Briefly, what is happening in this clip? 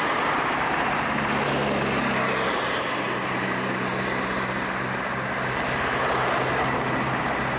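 Kamov Ka-52 Alligator attack helicopter in flight: a steady whir and drone from its coaxial rotors and turbine engines. The tone shifts slowly as the helicopter manoeuvres.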